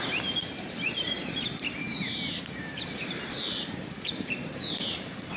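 Small birds chirping, with short rising and falling calls throughout. Over them come a few sharp pops from the crackling campfire, the loudest a little after four and a half seconds in.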